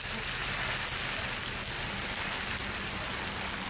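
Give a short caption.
Bird seed pouring steadily from a bag into a recycled plastic Parmesan cheese container, a continuous dry hiss of seed running onto the plastic that eases a little as the container fills.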